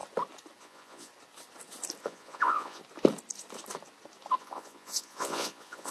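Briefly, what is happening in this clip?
Long-haired guinea pig chewing cucumber: faint, rapid crunching clicks, with a few soft rustles now and then.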